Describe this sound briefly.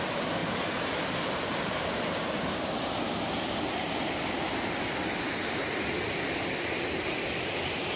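Waterfall pouring down rock into a pool: a steady rush of water.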